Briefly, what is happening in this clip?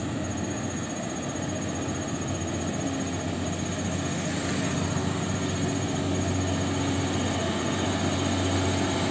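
A convoy of Hino dump trucks approaching, their diesel engines growing steadily louder as they draw near.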